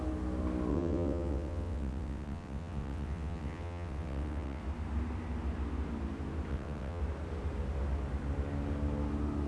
Jacksons Ln, Scarborough, UK - Gold Cup 2020 ...
Gold Cup 2020 ... Twins practice ... dpas bag MixPre3 ...
11 September 2020